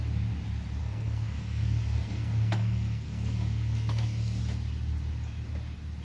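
A steady low hum of a running motor, with a few faint clicks about two and a half and four seconds in.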